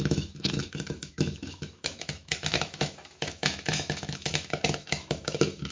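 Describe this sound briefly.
Sorghum (jowar) grains popping rapidly in a pan under a glass lid.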